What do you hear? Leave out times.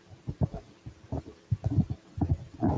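Handling noise from a clip-on lapel microphone being passed over and fitted: irregular dull bumps and rustles against the mic.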